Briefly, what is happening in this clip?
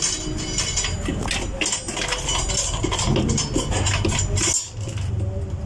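Stainless-steel tubing of a frame being handled: a run of light metallic clicks, taps and clinks.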